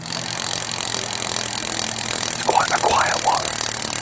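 Freehub of a Shimano Dura-Ace C40 rear wheel buzzing steadily as the wheel coasts, its ratchet clicking in a dense, even whirr.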